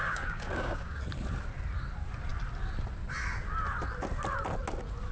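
Crows cawing in two bouts, one at the start and another about three seconds in, with a few sharp clicks near the end.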